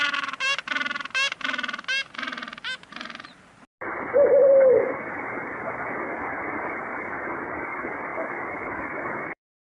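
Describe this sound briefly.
Birds calling: runs of repeated calls, each with several overtones and a slight downward bend, in bursts with short breaks.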